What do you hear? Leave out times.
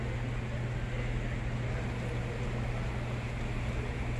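Flash-flooded river rushing past, its water making a steady, even noise, with a steady low hum underneath.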